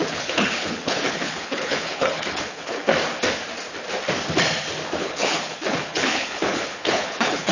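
Punches and kicks striking a handheld kick shield in quick, irregular succession, about two to three hits a second.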